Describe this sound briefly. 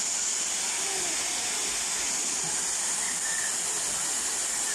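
Small waterfall pouring into a rock pool: a steady rush of falling water.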